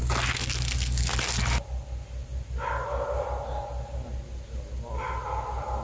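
Crinkling and crunching of dry leaves and grass as a phone is handled and set down on the ground, ending about two seconds in. After that only a low background with two faint, brief pitched sounds in the distance.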